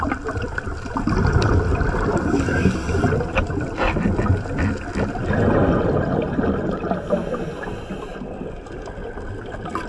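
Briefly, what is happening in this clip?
Underwater sound of a scuba diver breathing through a regulator.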